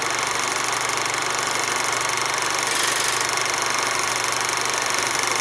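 Movie projector running: a steady whirring clatter over a low hum, stopping with a few clicks near the end.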